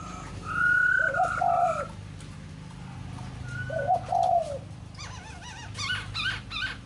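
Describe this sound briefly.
Caged laughingthrush singing loud whistled phrases with sliding notes, in bursts separated by short pauses.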